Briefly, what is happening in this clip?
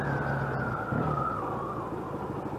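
Motorcycle engine and exhaust running while the bike is ridden, heard from the rider's seat.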